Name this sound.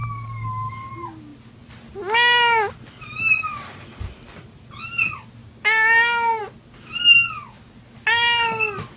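cat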